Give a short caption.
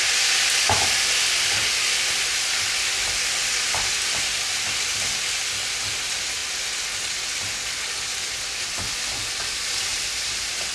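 Loud sizzling as water hits a hot pan of frying potatoes and poppy seed, slowly dying down as the mixture is stirred. A couple of faint knocks are heard early on.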